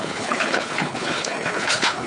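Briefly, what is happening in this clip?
Dump truck tipping out a load of rocky soil: rocks and clods tumbling from the bed with many irregular knocks and clatters over a steady rumble of machinery.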